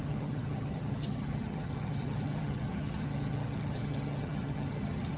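A steady, loud, low mechanical hum of idling railway equipment, with several sharp clicks scattered through it.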